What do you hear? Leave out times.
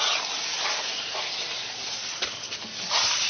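Steady rustling and scraping, with a few louder swells, as a large, heavy potted plant is shifted and pushed into place among other plants.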